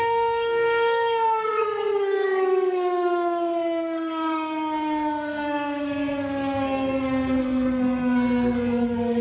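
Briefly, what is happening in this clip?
American Signal T-135 AC/DC rotating siren giving a short test blast.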